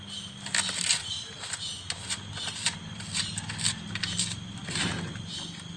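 Sun bear ripping the fibrous husk off a coconut with its claws and teeth: a run of crackling tears and scratches, the loudest about four and a half seconds in, over a low steady hum.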